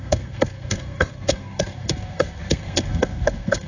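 Wooden pestle pounding red chilies in an earthenware Thai mortar (krok) for som tam: a steady run of sharp knocks, about three a second.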